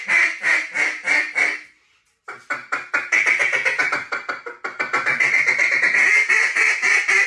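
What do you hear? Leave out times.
Halos Calls duck call blown in a competition calling routine.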